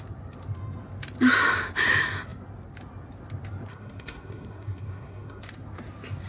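Two short, breathy exhalations from a person, about a second in, over a low steady hum with faint scattered clicks.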